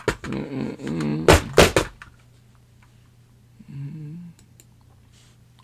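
A man's wordless low vocal sounds, a murmur with two sharp clicks in it, then a second short murmur past the middle, over a steady low electrical hum.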